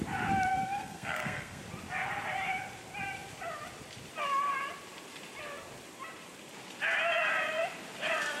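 A pack of beagles baying on a rabbit's track: about a dozen drawn-out, pitched bays, one after another and some overlapping, through the whole stretch.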